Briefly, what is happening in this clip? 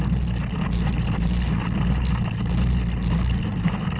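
Polaris Ranger side-by-side UTV engine running steadily as it drives over a rough, rocky dirt trail.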